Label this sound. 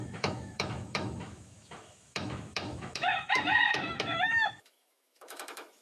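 chopping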